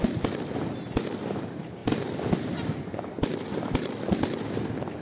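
Fireworks display: aerial shells bursting overhead with irregular sharp bangs, roughly two a second, over continuous crackling.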